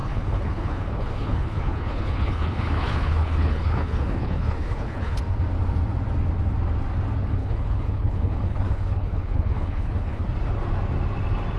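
Auto-rickshaw engine running as it drives through street traffic, heard from inside the open cabin: a loud, steady low rumble mixed with road and traffic noise. It cuts off suddenly at the end.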